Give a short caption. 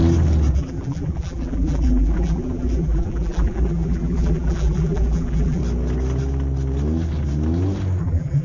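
Off-road race buggy's engine running at low speed, heard from on board: its pitch rises and falls gently with a couple of quick throttle blips.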